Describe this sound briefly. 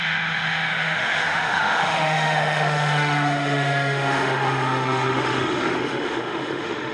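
Pilatus PC-12's single Pratt & Whitney PT6A-67 turboprop at takeoff power as the aircraft lifts off and climbs past.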